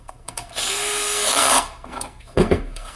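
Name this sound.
cordless screwdriver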